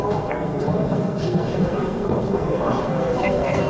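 Low background murmur of an indoor hall with faint, distant voices, and a single sharp click a little past halfway through.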